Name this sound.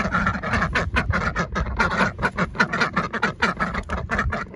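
duck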